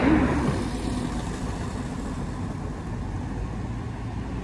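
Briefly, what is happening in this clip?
Busy street traffic, with one motor vehicle's engine passing close.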